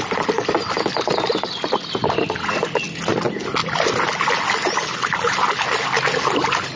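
A hand sloshing and scrubbing a plastic toy gun in a tub of foamy, muddy water: quick, irregular splashes and wet slaps.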